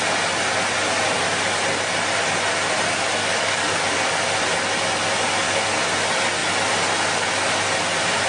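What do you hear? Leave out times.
Henry canister vacuum cleaner running steadily: an even rush of air over a constant low motor hum, with no change in speed.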